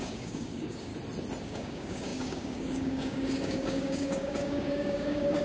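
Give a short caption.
SuperVia series 700 electric multiple unit pulling out of the station: a whine that rises slowly in pitch as it gains speed, over the rumble and clickety-clack of its wheels on the rails.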